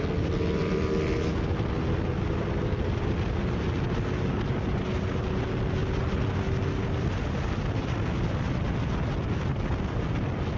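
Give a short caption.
Motorcycles running flat out at highway speed, heard from on board as a loud, steady rush of wind on the microphone with engine drone underneath.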